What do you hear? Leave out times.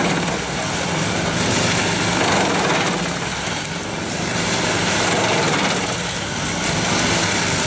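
Pezzolato PTH 1200/820 truck-mounted drum wood chipper, powered by its 480 hp MAN engine, running under load as it chips branches and logs.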